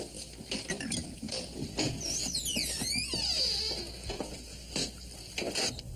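Clinks and knocks of glasses and crockery, a dozen or so short sharp strikes, with a high squeak that glides up and down for about two seconds near the middle.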